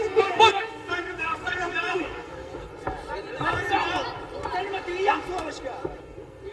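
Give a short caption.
Men's voices shouting and calling out over arena noise.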